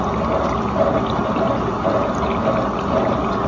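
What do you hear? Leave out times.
GE dishwasher running mid-cycle: a steady rush of water spraying and sloshing inside the tub, with a faint regular pulsing in it.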